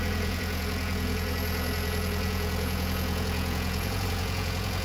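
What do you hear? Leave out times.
A heavy construction machine's diesel engine running steadily with a low, even drone.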